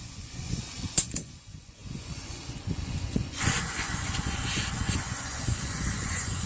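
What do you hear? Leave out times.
A screwdriver scraping and clicking around the inside of a Tecumseh carburetor's metal float bowl, working crud loose so the bowl will seal tightly on its gasket.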